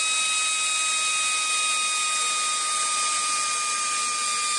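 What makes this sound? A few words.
motor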